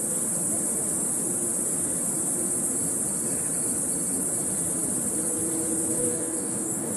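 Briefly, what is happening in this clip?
Dense insect chorus in a meadow: one steady, high-pitched drone that runs on without a break.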